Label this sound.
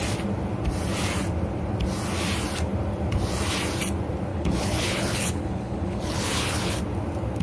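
fur brushing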